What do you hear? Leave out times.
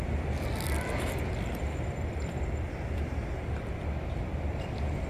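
Steady low outdoor rumble.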